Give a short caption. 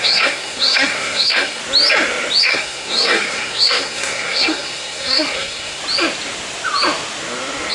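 Steppe eagle calling.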